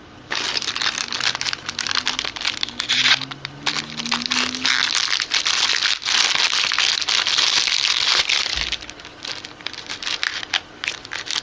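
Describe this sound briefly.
Clear plastic wrapping crinkling and tearing as a small cardboard package is unwrapped by hand.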